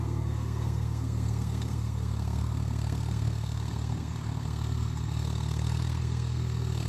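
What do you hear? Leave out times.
John Deere tractor's diesel engine running steadily under load as it works a wet paddy field on cage wheels.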